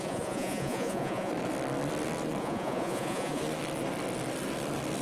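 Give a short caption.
A pack of 150cc four-stroke underbone race motorcycles revving hard through a corner, on racing exhausts. Several engines overlap, their pitch rising and falling as the riders brake and accelerate.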